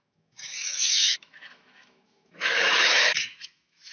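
A gloved hand rubbing and sliding across a smooth tabletop in three swipes: about a second in, a louder one about three seconds in, and a shorter one near the end.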